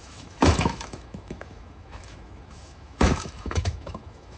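An axe chopping a round of firewood: two sharp strikes about two and a half seconds apart, the second followed by a few lighter wooden knocks.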